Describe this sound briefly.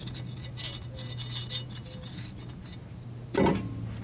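Light metallic clicks and taps of hand work at a wheel hub.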